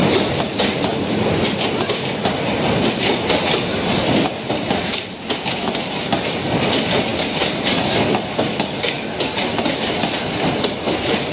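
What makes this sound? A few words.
train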